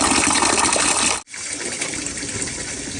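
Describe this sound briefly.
Water trickling and running, in several short shots joined by sudden cuts.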